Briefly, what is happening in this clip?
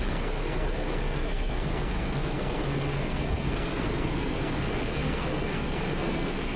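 Engine-room machinery running: a loud, steady din with a deep rumble and steady high-pitched whining tones above it.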